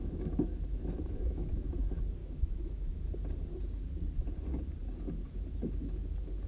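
Two-seater dragster rolling slowly, heard on board as a steady low rumble with a few light knocks and rattles.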